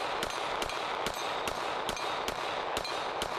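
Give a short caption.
A shot timer gives one short beep.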